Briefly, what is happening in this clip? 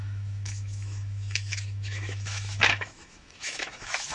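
Glossy magazine pages turned and handled by hand: a series of short paper rustles and flaps.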